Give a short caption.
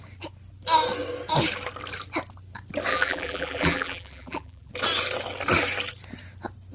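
A child making breathy, splashy mouth noises and gasps in short, irregular bursts, play-acting an upset stomach.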